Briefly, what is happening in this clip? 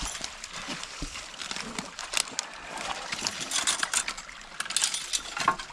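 Brook water trickling over a beaver dam.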